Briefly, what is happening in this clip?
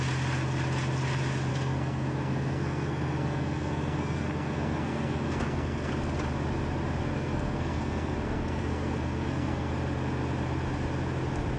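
An engine running steadily, a constant low drone that neither revs up nor cuts out.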